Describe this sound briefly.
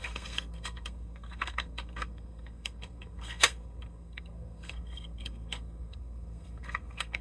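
Light handling sounds: scattered faint clicks, taps and rustles.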